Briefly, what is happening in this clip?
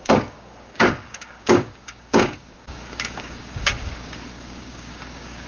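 Wooden mallet driving a wooden peg into a timber-frame purlin joint.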